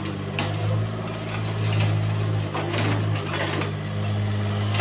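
Mini excavator's diesel engine running steadily as the arm and bucket work, with several sharp knocks and scrapes of the bucket against gravel and rubble.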